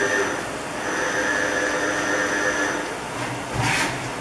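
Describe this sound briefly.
Dahlih MCV 1020 BA CNC vertical machining centre running a program.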